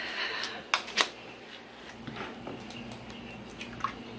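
An egg being cracked against the rim of a small glass: two sharp taps about a second in, then a few faint clicks over a low steady hum.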